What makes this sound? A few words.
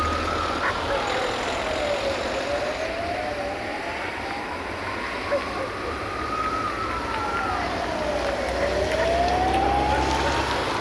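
siren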